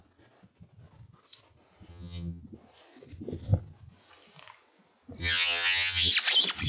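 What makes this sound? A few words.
fox call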